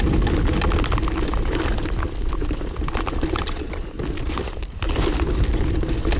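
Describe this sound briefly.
Mountain bike descending a rough dirt trail: a constant rattle and clatter of the bike over roots and stones, over steady wind rumble on the camera microphone.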